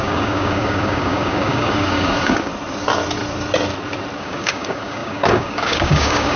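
Car engine idling with a steady low hum while a passenger gets out: a few small clicks of the door handle and latch, then a loud door thump about five seconds in, with a smaller knock just after.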